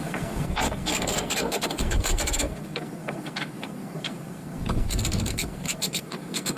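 Two bursts of rapid clicking and scratching from hands working parts and wiring around the battery in a car's engine bay, with dull handling bumps between them.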